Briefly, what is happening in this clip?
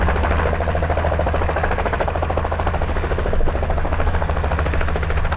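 Robinson R44 Raven II helicopter hovering close to the ground: the rapid, even chop of its two-bladed main rotor over the steady drone of its six-cylinder Lycoming piston engine. The level rises and falls a little as it manoeuvres.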